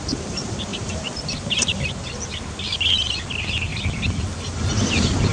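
Birds chirping, short scattered calls over a low, steady outdoor rumble.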